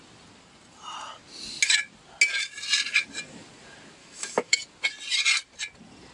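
A metal spoon scraping and clinking against the inside of a metal cooking pot as stewed chicken and soup are scooped out into another pot: irregular scrapes and clinks, with one sharp clink about four and a half seconds in.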